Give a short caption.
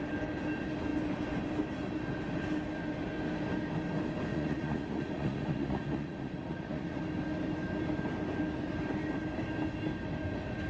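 Freight cars of a mixed freight train rolling past, mostly covered hoppers and steel gondolas: steel wheels on the rails give a steady rumble with a steady high ringing tone over it.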